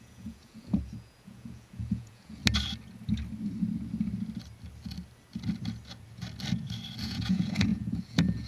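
Vaterra Ascender RC crawler's electric motor and gear drivetrain running in stop-start bursts as it climbs over rocks, with its tires and chassis scraping and knocking against the stones. A sharp knock comes about two and a half seconds in and another near the end.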